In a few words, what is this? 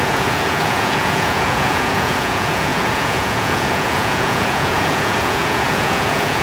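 extruder machine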